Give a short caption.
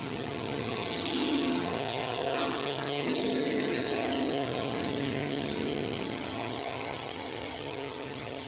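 Rainwater pouring in a stream from above and splashing into a puddle.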